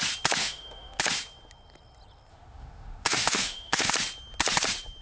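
Suppressed Bear Creek Arsenal AR-15 in 5.56 with an AAC SDN-6 suppressor firing seven shots, each a sharp report with a short ring after it. They come in two quick strings, three then four, with a pause of about two seconds between them.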